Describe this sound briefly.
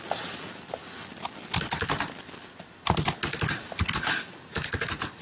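Computer keyboard being typed on.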